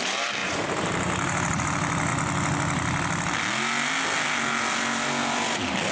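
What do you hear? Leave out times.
Mega truck engines revving hard, the pitch sweeping up and down again and again.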